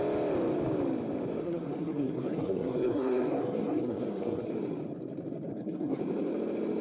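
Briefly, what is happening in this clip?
Simulated engine sound from an Associated ESS-One sound unit on board a Tamiya Lunch Box RC truck, revving up and down over and over as the throttle changes, over a steady rushing noise.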